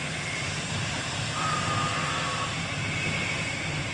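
Steady low rumble of the moored passenger ship Bukit Raya's engines running as it stands ready to depart, with two faint brief higher tones sounding over it partway through.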